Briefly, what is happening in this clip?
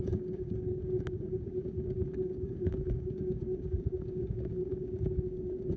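Motorized wheelchair running at speed: a steady motor whine holding one pitch over a low rumble of wheels on the road, with scattered light clicks and rattles.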